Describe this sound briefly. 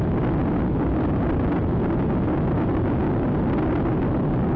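Motor scooter under way at a steady speed: the engine runs with a steady drone under heavy wind buffeting on the microphone.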